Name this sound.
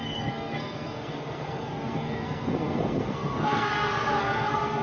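train horn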